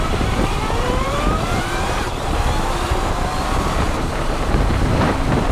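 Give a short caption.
Wind buffeting hard on an on-board camcorder microphone at road speed, over a BMW K1200R Sport's inline-four engine.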